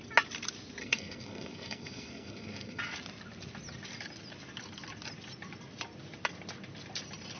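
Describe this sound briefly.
Small clay bricks, a trowel and a metal sheet being handled in mud: scraping, tapping and clinking.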